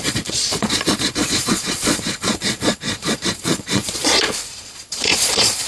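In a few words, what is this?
marker pen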